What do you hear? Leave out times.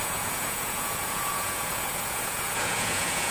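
Sawmill machinery running steadily, with a high whine over the engine noise.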